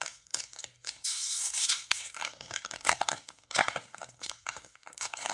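A trading-card booster pack's shiny plastic wrapper being torn open and crinkled by hand, in a run of short crackling rips and rustles with a longer tearing stretch about a second in.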